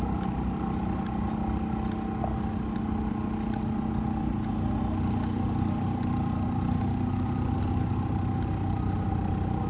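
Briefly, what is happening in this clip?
An engine running steadily at idle, its drone holding an even pitch.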